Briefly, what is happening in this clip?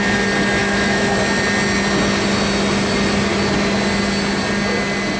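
Matsuura MAM72-42V 5-axis machining centre running while it cuts a W16 engine block.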